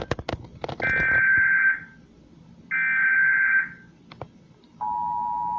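Emergency Alert System tones from a TV speaker: the end of one data burst of the alert header, then two more bursts about a second long with a second's gap between them, and a scatter of clicks near the start. About five seconds in the steady two-tone attention signal begins.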